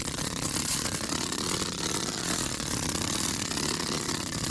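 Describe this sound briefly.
Pneumatic sand rammer running on compressed air, hammering molding sand tight into a wooden foundry flask.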